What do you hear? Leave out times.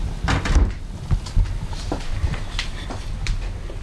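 Wooden spoon stirring rosehips in an enamel pot, with irregular clacks and knocks against the pot.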